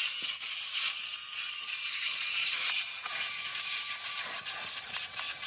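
Compressed-air blow gun with a long wand nozzle hissing steadily as it blasts dirt and debris off the top of a Scania V8 diesel engine.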